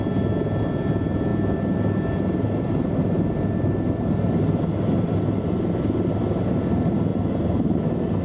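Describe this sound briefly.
Helicopter engine and rotor running steadily, with a thin high whine over the noise.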